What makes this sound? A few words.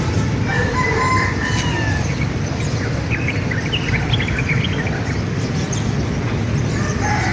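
rooster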